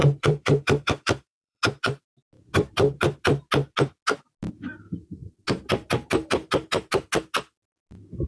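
Quick hammer blows on a steel punch driving the old wooden handle stub out of the eye of a rusty axe head held in a vise. The strikes come in four runs, about six a second, with the longest run near the end.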